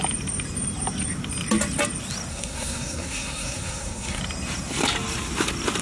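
A few short knocks and taps from cooking gear being handled, a pair about two seconds in and another cluster around five seconds in, over a steady outdoor background.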